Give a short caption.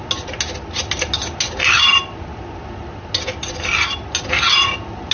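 Pestle pounding and grinding in a mortar: irregular knocks mixed with short scraping strokes, several of them a little louder than the rest.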